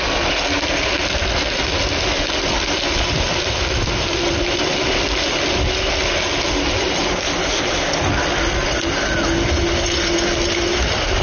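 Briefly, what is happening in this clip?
Electric bike riding along.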